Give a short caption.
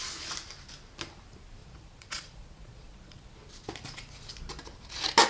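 Light handling of paper and thin metal cutting dies on a desk.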